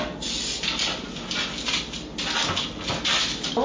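Cooking-oil spray can hissing in several short bursts onto parchment in metal cake pans.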